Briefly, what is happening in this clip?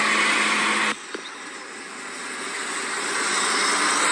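City buses driving past close by.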